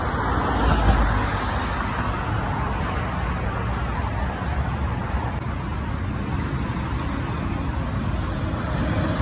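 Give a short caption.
Steady highway traffic noise.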